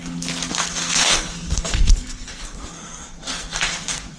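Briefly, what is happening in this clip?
Footsteps crunching and crackling over debris, an irregular series of steps.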